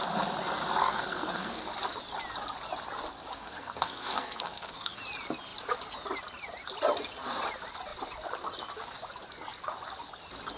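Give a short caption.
Water splashing and trickling as a herd of African bush elephants drink from a small pool, dipping and lifting their trunks, in scattered small splashes at irregular moments.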